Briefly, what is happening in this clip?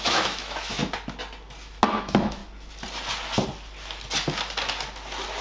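Packaging being handled: polystyrene foam and plastic wrap rustling and crinkling, with a few sharp knocks as hard parts are set down and picked out.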